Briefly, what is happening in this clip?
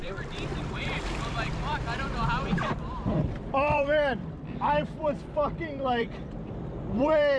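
Sea-Doo personal watercraft engines running at idle, a steady low hum, with voices calling out loudly over it several times.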